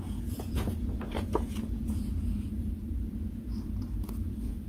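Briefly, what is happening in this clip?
Pages of a paperback picture book being turned and handled.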